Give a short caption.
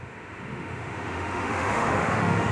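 Motor scooter engine running close by.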